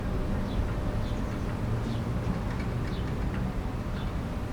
wind-whipped ropes of flagstaffs
the city, the country & me: july 20, 2013
Deutschland, European Union